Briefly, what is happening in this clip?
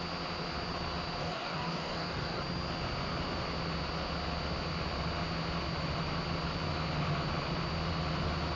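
Syma X5SC-1 quadcopter's small electric motors and propellers whining steadily, close to the onboard camera's microphone.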